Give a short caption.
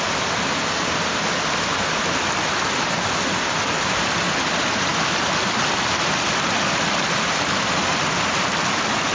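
Steady rushing of a rocky mountain creek cascading over stones, an even wash of water noise with no breaks.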